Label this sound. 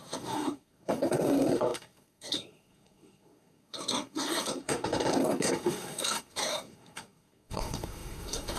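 screw puller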